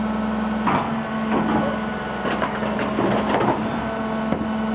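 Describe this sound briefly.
Peterbilt 320 garbage truck's diesel engine idling steadily, with metal clanks and knocks as a trash can is handled and banged against the McNeilus rear-loader hopper.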